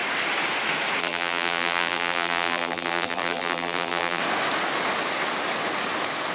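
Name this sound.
water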